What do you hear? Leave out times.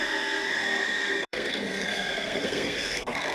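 Parkside cordless jigsaw sawing through the van's sheet-steel roof panel, its blade running steadily under load.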